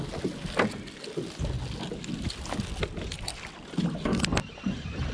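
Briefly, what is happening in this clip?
Wind buffeting the microphone and water slapping a small fishing boat's hull at sea, with scattered knocks and clicks from handling on deck.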